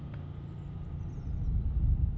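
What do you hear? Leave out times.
Wind buffeting the microphone.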